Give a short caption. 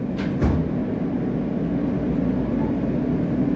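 Inside a New York subway car.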